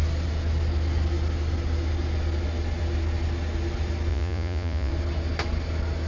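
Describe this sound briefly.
Steady low rumble and hum of airliner cabin noise aboard a Boeing 787-9.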